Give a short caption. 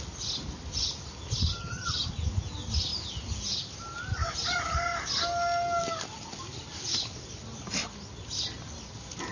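Goats tearing at and chewing a bundle of dry fodder stalks.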